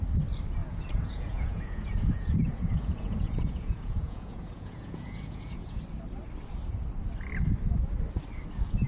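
Outdoor pond-side ambience: wind gusting on the microphone, with a steady high-pitched pulsing chirp repeating a few times a second and scattered bird chirps.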